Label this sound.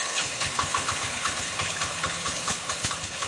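diesel engine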